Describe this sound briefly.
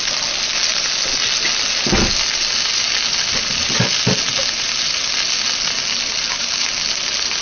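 Sizzling, like food frying.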